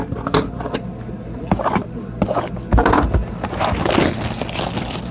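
Plastic shrink wrap being torn and crinkled off a sealed trading-card box, with small clicks and taps of the cardboard box being handled; the crackling grows busier and louder in the second half.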